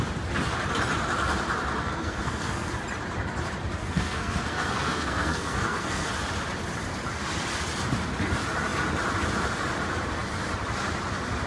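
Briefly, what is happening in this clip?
Freight train of crude-oil tank cars rolling past.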